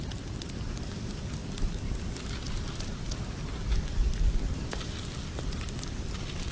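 Wood fire crackling, with many sharp pops over a low rumble that swells briefly about four seconds in.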